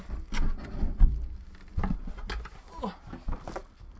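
A fabric laptop carrying case is being handled and moved. It rustles with several dull bumps and knocks, the loudest about a second in.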